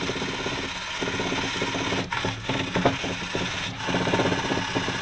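Small hand wire brush scrubbing the pitted aluminum of a water heater tank: a rapid, continuous scratching with a few brief pauses. It is cleaning the metal down to bare aluminum before TIG welding.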